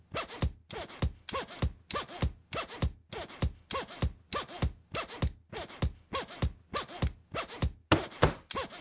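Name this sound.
pen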